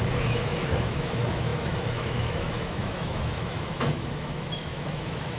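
Chikuho Electric Railroad 3000 series electric car running slowly as it pulls into a station stop, heard from inside the cab: a steady low rumble of wheels on rail. A single sharp clack sounds about three and a half seconds in.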